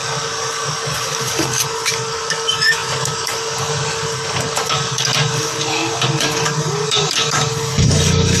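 A small motor running steadily, with scattered sharp clicks and knocks over it. Near the end a louder, lower engine rumble comes in.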